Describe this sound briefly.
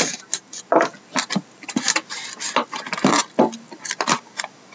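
Plastic shrink wrap on sealed hockey card hobby boxes crinkling and crackling in irregular bursts as the boxes are handled and pulled apart, with denser stretches of rustling.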